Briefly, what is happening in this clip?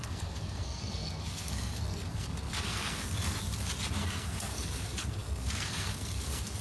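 Dry, gritty sand blocks crumbling as rubber-gloved hands crush them, with loose grit pouring and rustling, crackling with small ticks.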